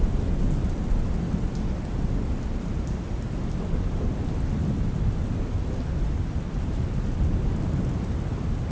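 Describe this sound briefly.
Steady rain with low rolls of thunder.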